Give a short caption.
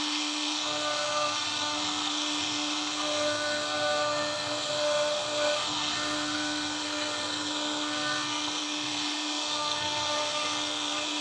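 CNC router spindle running steadily with a high whine while its bit carves a relief pattern into a wooden panel, over the hiss of the bit cutting wood. The upper tones of the whine swell and fade as the cut goes on.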